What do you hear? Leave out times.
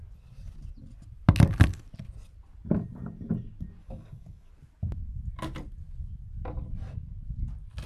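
Kitchen knife slicing garlic cloves on a wooden cutting board.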